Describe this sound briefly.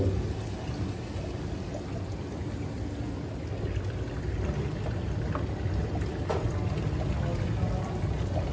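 Water running steadily from a hose into a vertical print washer and spilling out of its overflow outlets.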